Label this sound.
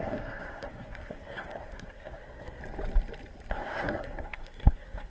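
underwater water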